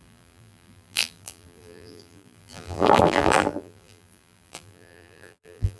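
Cosmetics being handled while picking out an eyeliner: a few small clicks and one brief rattling clatter midway, with a soft thump near the end.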